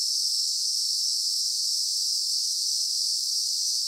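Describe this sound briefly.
A steady, high-pitched insect chorus that never pauses or changes.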